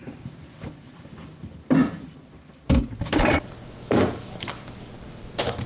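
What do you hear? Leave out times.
A run of knocks, thuds and clunks from doors and objects being handled in a kitchen, including a refrigerator being rummaged through and a metal pitcher handled.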